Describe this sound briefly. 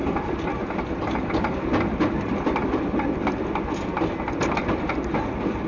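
Narrow-gauge train running along the line: a steady, loud rumble of carriage wheels on the rails, with frequent small clicks and rattles.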